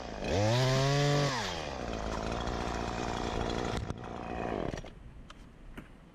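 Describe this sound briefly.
Stihl MS 150 two-stroke top-handle chainsaw.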